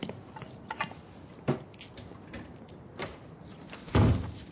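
A scatter of sharp clicks and knocks, then one louder, heavier thump about four seconds in.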